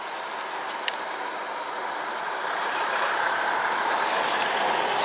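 Steady rushing background noise that gradually grows louder from about one and a half seconds in, with a couple of faint ticks near the start.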